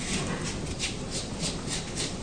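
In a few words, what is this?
paint brush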